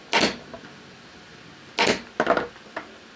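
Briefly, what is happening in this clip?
Small wooden pieces set down on a wooden workbench and shifted by hand: a handful of sharp, irregular wooden knocks.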